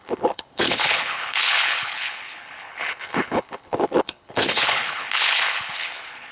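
Two shots from a suppressed DRD Paratus rifle in .308 Winchester, about four seconds apart. Each shot is followed less than a second later by a second loud report that fades away slowly.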